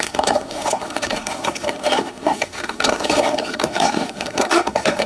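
Cardboard packaging being handled: a black card frame insert and box tray rubbed, tapped and slid together, giving many small irregular scrapes and clicks, with a sharper click near the end.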